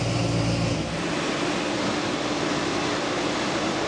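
Ford 351 Windsor small-block V8 (5.8 L, aluminium heads) running steadily on a dyno test stand; about half a second in its low, even running tone stops abruptly. After that a loud, steady rushing noise with a faint hum carries on.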